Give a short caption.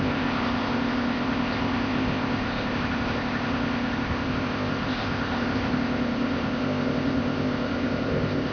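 Diesel tractor engines running steadily under load while clearing snow. First a tractor driving a snowblower.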